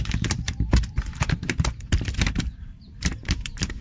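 A freshly landed fish flapping on a hard floor: a rapid, irregular run of slaps and knocks.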